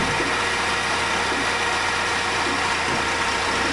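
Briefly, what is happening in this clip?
Tajfun XE 10 sawdust extractor fan running steadily, pulling air and sawdust through a flexible hose.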